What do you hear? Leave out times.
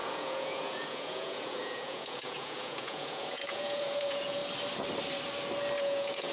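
Metal clinks and clicks of a wrench working the manifold bolts on a Nissan L28 inline-six cylinder head, with clanks of the intake and exhaust manifolds being handled as they are unbolted and taken off. The clinks come in scattered bunches.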